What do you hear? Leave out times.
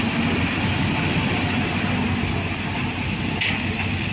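JCB crawler excavator's diesel engine running hard under load, with metal clanking and rattling.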